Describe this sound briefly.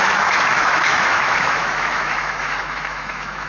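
Large audience applauding, the clapping dying away gradually.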